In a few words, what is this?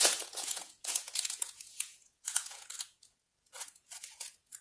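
plastic bag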